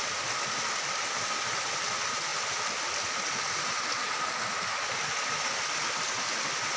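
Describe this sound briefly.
Steady outdoor night background: an even hiss with a faint, thin high tone running through it and no distinct knocks or voices.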